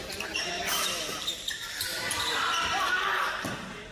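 Badminton rally: several sharp strikes of rackets on a shuttlecock, ringing in a large hall, with players' voices calling during play.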